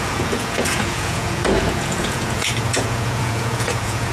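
A few sharp knocks and clicks of objects being handled, the loudest a dull thump about one and a half seconds in, over a faint steady low hum.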